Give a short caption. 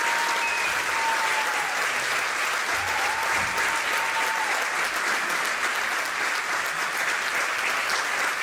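Audience applauding loudly and steadily as a concert ends, with a couple of long whistles over the clapping.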